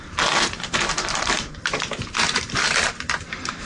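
Packaging being handled and pulled about, crinkling and crackling in several irregular spurts.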